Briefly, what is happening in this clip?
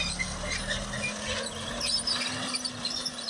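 A TAFE 9502 tractor runs steadily, pulling a mounted six-row maize planter, while the planter's metal drive parts give out frequent short, high squeaks over the engine's low drone.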